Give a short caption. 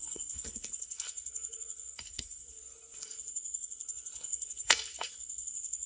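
Insects trilling steadily in a high, evenly pulsing chorus, with a few sharp clicks and knocks as a plastic bottle is handled.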